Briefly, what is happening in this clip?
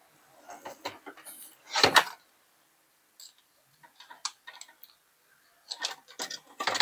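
Small clicks and knocks of hands handling a washing machine's plastic pressure switch, its wires and the console panel while fitting the switch in place.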